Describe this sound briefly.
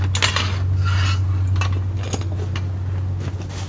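Hi-Lift jack being worked by its handle.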